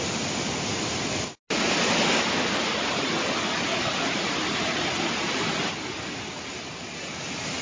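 Rushing water of a waterfall and rapids pouring over rocks, a steady even noise. It drops out for a split second about one and a half seconds in and turns a little quieter about six seconds in.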